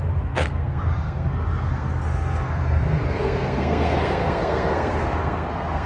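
Bird cawing faintly over a steady low rumble, with one sharp click about half a second in.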